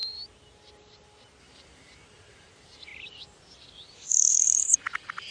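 Small songbird singing: a short rising whistle at the start, a quiet stretch with a few faint notes, then about four seconds in a loud, high buzzy trill lasting under a second, followed by a run of sharp clicking notes.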